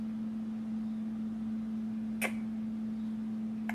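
A steady low hum, with one sharp click about two and a half seconds in and a fainter click near the end, as a small rubber drumstick grip is handled close to the microphone.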